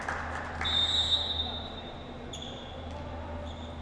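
A referee's whistle blown once, about a second in: a short, steady high note. Faint hall noise and a steady low hum run underneath, with a couple of fainter short high tones later.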